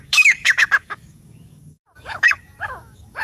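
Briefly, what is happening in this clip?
Grey francolin calling loudly.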